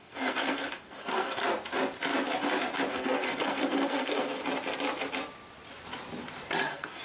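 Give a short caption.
Handsaw cutting through a pine board in a steady run of rapid push-pull strokes.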